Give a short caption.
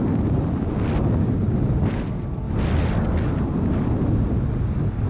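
Snowmobile engine running at speed along a packed trail, with heavy wind buffeting the camera microphone.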